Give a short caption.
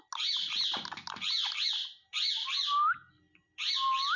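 Indian ringneck parakeet calling.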